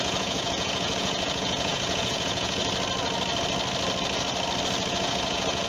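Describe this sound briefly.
Small single-cylinder diesel engine, a Dongfeng, running steadily and driving a three-head air compressor pump, with a fast even knock.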